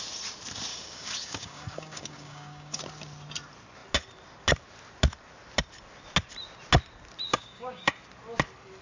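Digging and scraping in loose forest soil with a long-handled digging tool. About three and a half seconds in, a steady run of about ten sharp, evenly spaced blows on a wooden stake begins, nearly two a second, some with a brief ring.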